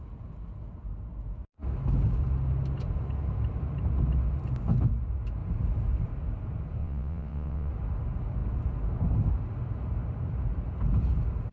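Steady low rumble of road and engine noise inside a moving car's cabin. It drops away abruptly near the end.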